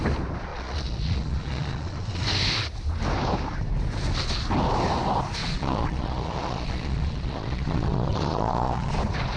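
Wind buffeting the microphone as a snowboard slides down packed snow, with louder hissing scrapes of the board's edge on the snow at the turns, around two and a half, five and nine seconds in.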